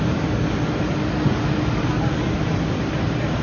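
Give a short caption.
Five-axis CNC wood router running as its spindle head swings around the workpiece: a steady tone under a loud, even wash of machine noise, with faint voices in the background.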